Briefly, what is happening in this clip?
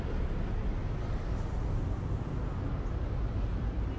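Urban street ambience of a car park with vehicle traffic.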